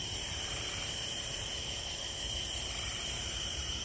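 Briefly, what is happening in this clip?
Night insect chorus: a steady high trill.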